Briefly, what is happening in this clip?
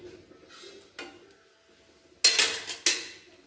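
Steel spoon stirring chicken curry in a metal frying pan, scraping with light clinks.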